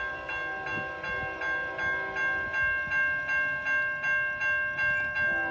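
Railroad grade crossing warning bell ringing steadily, about three strikes a second, as the crossing activates for an approaching train. A train horn begins sounding about five and a half seconds in.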